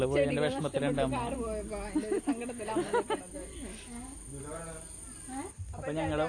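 People's voices calling and talking, with a steady high chirring of night insects, likely crickets, running underneath.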